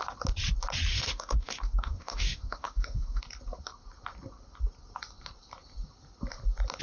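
Irregular close taps and clicks of rain striking the camera, with wind buffeting the microphone in a low rumble during a tropical-storm downpour.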